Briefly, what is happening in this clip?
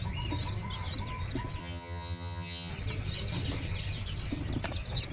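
A cage crowded with white-eyes (pleci), many short high chirps overlapping throughout.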